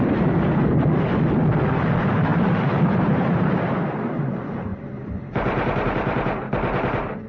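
Rapid automatic-rifle gunfire from a film shootout, a dense stream of shots that thins out about four and a half seconds in. Two short, loud bursts of fire follow near the end.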